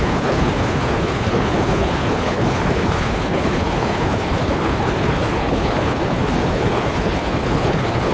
Oregon Coast Ocean
beach, coast, foley, noise, ocean, shore, textures